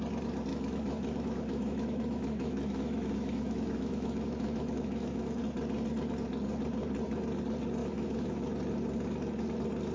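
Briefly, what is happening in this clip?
Drag-racing motorcycle engine idling steadily, an even note with no revving.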